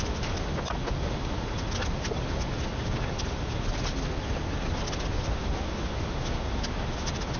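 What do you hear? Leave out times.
A plastic spreader scraping and tapping as it works epoxy fairing filler onto a plywood boat's cabin side: scattered light clicks and scrapes over a steady low background rumble.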